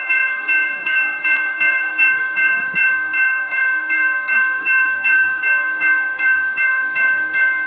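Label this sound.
level crossing bell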